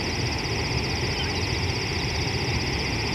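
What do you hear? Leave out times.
Steady outdoor bush ambience: a constant low rumble under a continuous high hiss.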